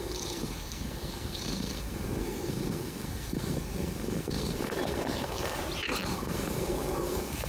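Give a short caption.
Calico cat purring steadily while being stroked, a sign of contentment at the petting.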